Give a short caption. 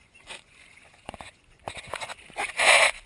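Shallow seawater splashing and sloshing as feet wade over sand.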